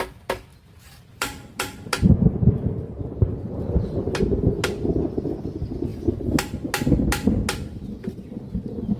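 Thunder rumbling, starting about two seconds in and continuing loudly as the main sound. About a dozen sharp knocks from a hammer on the bamboo frame sound through it.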